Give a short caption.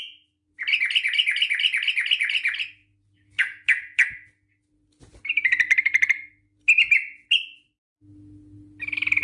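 Yellow-vented bulbul singing.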